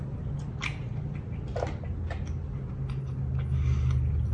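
Someone chewing lobster tail meat with wet mouth clicks and lip smacks: a handful of soft, scattered clicks over a steady low hum.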